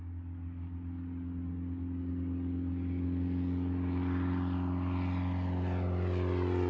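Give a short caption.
Small high-wing taildragger plane's piston engine and propeller: first a low, steady drone at reduced power as it comes in to land on a grass strip, slowly getting louder.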